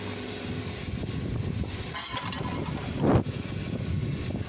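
Hydraulic peanut oil press running with a steady mechanical drone from its pump and motor, broken by a brief loud knock a little over three seconds in.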